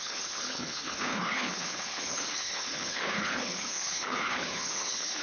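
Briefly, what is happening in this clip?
Electric drill with a large bit deburring the vent holes of a steel amplifier-case panel one after another, so the hole edges come out smooth rather than rough.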